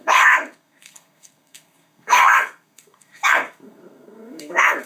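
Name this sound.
dog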